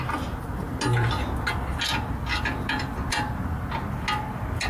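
Irregular sharp metallic clicks and clinks, about one every half second, of a 16 mm wrench working a brake caliper bracket bolt as it is tightened.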